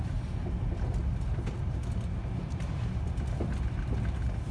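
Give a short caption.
Cabin noise of an Italo high-speed train running at speed, heard from inside the carriage: a steady low rumble.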